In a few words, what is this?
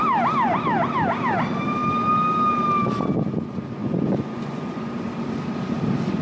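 siren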